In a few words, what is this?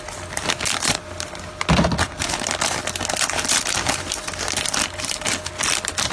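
plastic bag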